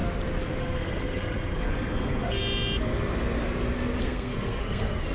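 KTM Duke 250's single-cylinder engine running on the move, with dense road and wind noise; a brief horn toot sounds about two and a half seconds in.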